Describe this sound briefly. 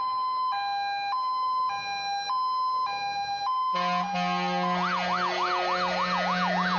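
Warning signals of a Jelcz 315 fire engine leaving on an emergency call.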